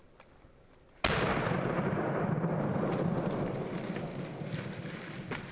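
A single shotgun blast about a second in, followed by a rumbling echo that dies away over the next few seconds.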